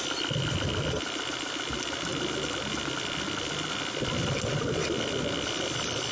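Underwater sound picked up through a camera: a steady high whine, with two bursts of low bubbling rumble, each about a second long, near the start and about three and a half seconds in.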